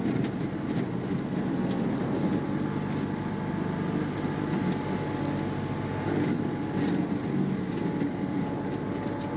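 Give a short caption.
Grillo 27 hp four-wheel-drive ride-on mower's engine running steadily under load.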